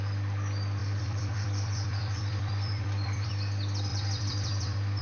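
Small birds chirping and singing short, quick high trills, busiest in the middle, over a steady low hum.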